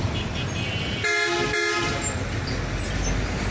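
A vehicle horn honks twice in quick succession about a second in, over the steady low rumble of road traffic and engines.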